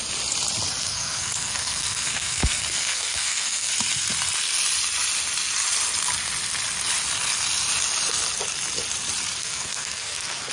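Lake trout frying in a pan, a steady sizzling hiss with small crackles and one sharp click about two seconds in.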